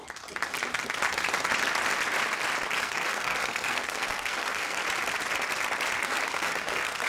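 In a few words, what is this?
applause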